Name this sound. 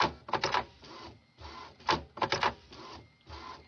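phone keyboard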